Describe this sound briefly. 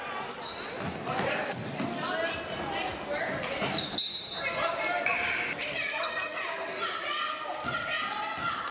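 Basketball dribbled and bouncing on a hardwood gym floor during a game, with voices calling out throughout, all echoing in a large gymnasium.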